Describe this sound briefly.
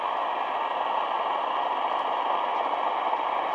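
Sony ICF-SW7600G receiver tuned to 1260 kHz medium wave in upper-sideband (SSB) mode, giving out a steady rushing, noise-like signal with faint steady tones in it. It is an unidentified transmission that the listener takes for a possible utility station.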